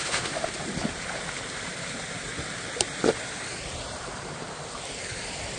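A small rocky mountain creek running, a steady rush of water, with a few short clicks near the start and about three seconds in.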